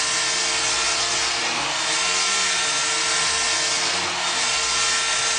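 Canisius College Golden Griffins goal horn sounding one long, loud, continuous blast: a steady tone under a harsh, noisy roar.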